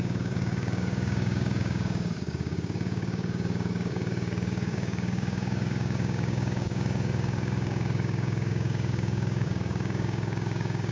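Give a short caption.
Honda GX160 single-cylinder engine running steadily on propane through a conversion carburetor, driving a portable twin-tank air compressor. The owner believes this engine needs a valve job and has weak valve springs.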